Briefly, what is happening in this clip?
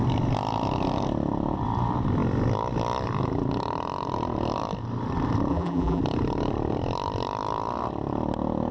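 Pit bike's small single-cylinder four-stroke engine ridden hard on a dirt trail, heard close up from the bike itself, its revs rising and falling through the whole stretch.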